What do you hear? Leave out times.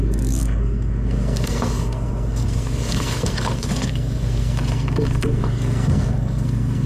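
Low, steady engine drone throughout.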